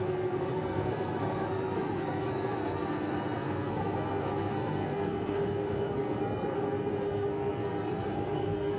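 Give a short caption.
Siemens VAL 208 NG rubber-tyred automatic metro train heard from on board.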